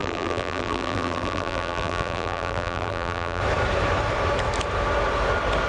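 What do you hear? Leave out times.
Heavy freight train of hopper wagons rolling past, pulled by electric locomotives, with a steady rumble of wheels on rail.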